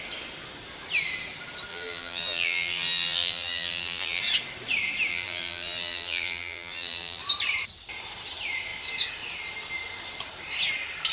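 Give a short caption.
Baby macaque screaming in distress.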